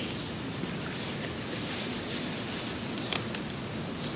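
A quick run of sharp, crisp clicks about three seconds in: a baby eastern cottontail rabbit biting and chewing through dandelion stems close by. A bird gives one short rising chirp at the very start, over a steady low background noise.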